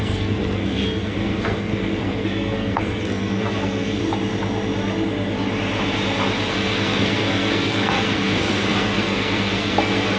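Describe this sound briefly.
Steady mechanical hum of a room appliance or fan, with a few light clinks of a fork and spoon against a bowl.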